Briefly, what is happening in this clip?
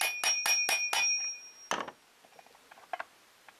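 Hammer tapping a spark plug wrench held against a Jonsered chainsaw's clutch to seat it tight.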